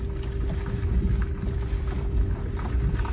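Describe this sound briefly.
Car cabin noise on the move: a steady low road rumble with a constant hum and light knocks.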